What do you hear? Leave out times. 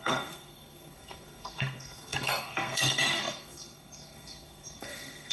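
Metal serving utensils clinking and clattering against a glass dish and plates as food is served.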